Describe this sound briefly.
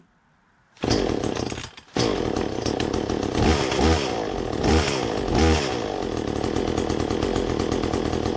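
Echo two-stroke gasoline chainsaw starting: it catches, stumbles for a moment.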